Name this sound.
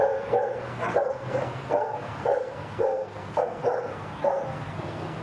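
dog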